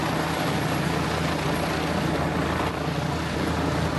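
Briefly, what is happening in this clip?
Air ambulance helicopter running: a steady, loud noise of rotors and engine.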